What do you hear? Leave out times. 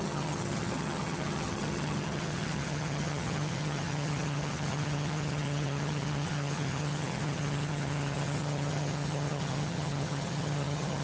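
Engine and propeller of a single-engine light aircraft, a loud steady drone with rushing air, heard from inside the cockpit.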